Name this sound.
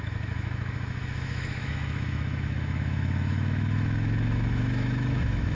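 motorcycle engine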